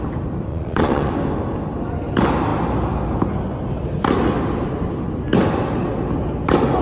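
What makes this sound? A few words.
tennis racket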